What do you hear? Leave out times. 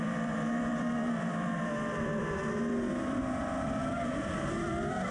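FPV quadcopter's motors and propellers whining, several pitches moving together with the throttle, over wind rush.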